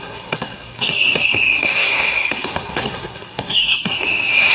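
Fireworks display: sharp bangs of bursting shells, two or three a second. Twice a high hiss slides slightly down in pitch and lasts over a second.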